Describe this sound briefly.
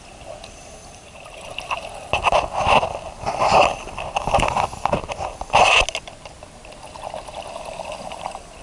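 Scuba diver breathing through a regulator underwater.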